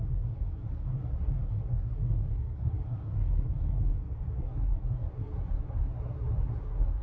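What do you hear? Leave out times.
Steady low rumble of wind on the microphone of a camera riding on a moving bicycle, with road traffic passing alongside.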